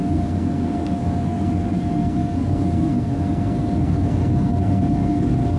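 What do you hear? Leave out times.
ICE 3 high-speed electric train running over a steel bridge, heard from inside the front passenger compartment.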